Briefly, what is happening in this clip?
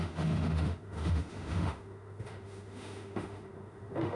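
Whirlpool dishwasher being opened after its cycle: the door and the wire racks clunking and rattling.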